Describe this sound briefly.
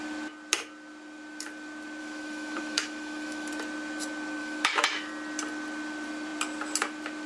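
Steady electrical hum.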